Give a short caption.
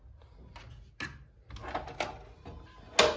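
Plastic clicks, knocks and rubbing from handling an aquarium's filter pipe and plastic lid.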